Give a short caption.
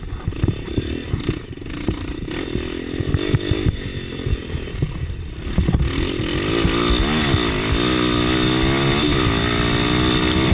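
Enduro motorcycle engine running hard under a rider, its revs climbing and dropping again and again. Sharp knocks and clatter from the bike jolting over rough ground break in here and there.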